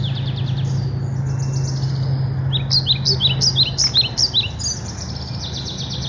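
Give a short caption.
A songbird singing.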